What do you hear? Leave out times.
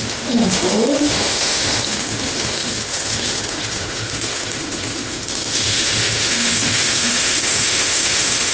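Brick-pastry cigars shallow-frying in hot oil in a frying pan.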